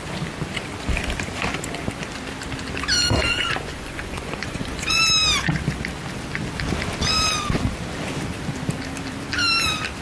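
Hungry three-week-old kittens mewing: four thin, high-pitched cries a couple of seconds apart, each bending up and then down in pitch, with a single knock about three seconds in.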